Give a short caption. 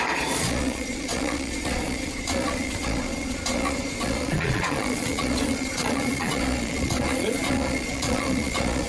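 Narrow-gauge steam train in motion.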